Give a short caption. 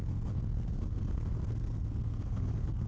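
Harley-Davidson Dyna Street Bob's Twin Cam 103 V-twin engine running steadily at highway cruising speed, a low, even drone with a rumble beneath it.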